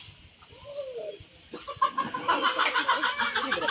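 Chickens clucking, quiet at first and louder with quick repeated calls from about two seconds in.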